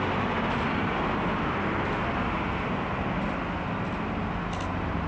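Road traffic noise: passing vehicles' steady tyre and engine sound, slowly fading, with a few faint clicks.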